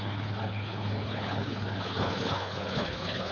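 The twin radial engines of a B-25 Mitchell bomber flying by, a steady low drone.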